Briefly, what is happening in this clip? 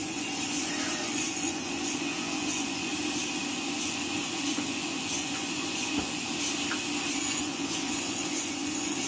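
Horizontal band sawmill running steadily as its blade cuts lengthwise through a neem log: a constant-pitched mechanical whine over a sawing hiss.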